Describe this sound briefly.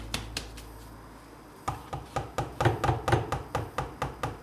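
Plastic measuring jug being tapped against the rim of a plastic mixing bowl to knock the last flour out while pouring. A few light clicks come first.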